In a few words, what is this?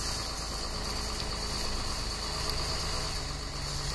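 tractor engine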